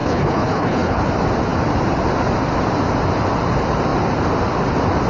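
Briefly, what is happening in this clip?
Water pouring over a river spillway: a steady, even rush with no change.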